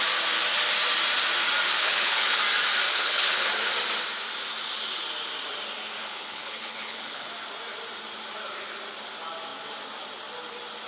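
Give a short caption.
Welding arc hissing steadily while the cap pass is laid on a pipe butt joint.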